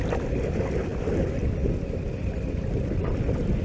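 Steady low rumble of wind buffeting the microphone on an open boat on the water, mixed with water and boat noise.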